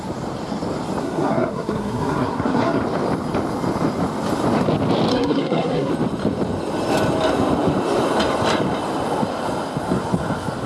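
Double-deck heritage tram passing close by on street track, its wheels rumbling and clattering over the rails, loudest in the middle as it goes past.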